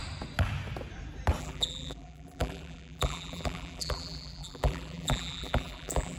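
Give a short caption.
Basketball dribbled on a plastic tile gym floor, each bounce echoing in a large hall. A few single bounces come first.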